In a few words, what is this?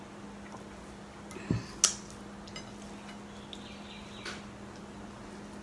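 glass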